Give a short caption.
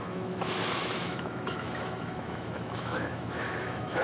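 A man breathing hard after a set of dumbbell curls, with several separate loud breaths and gasps as he recovers.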